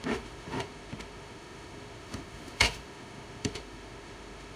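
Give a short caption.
Scattered short clicks, taps and rustles of hands handling jute thread and craft tools on a work surface, about eight separate small sounds.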